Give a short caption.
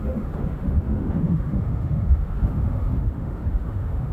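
Strong wind buffeting the microphone: a loud, gusty low rumble.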